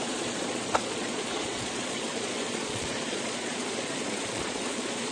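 Steady rush of flowing water, with one short click about a second in.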